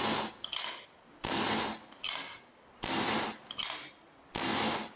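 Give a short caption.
Hand air pump being stroked to charge a homemade PCP air gun's fire-extinguisher cylinder with air.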